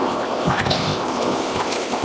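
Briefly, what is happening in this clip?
Sea surf washing onto the shore in a steady rush, with a few low wind buffets on the microphone.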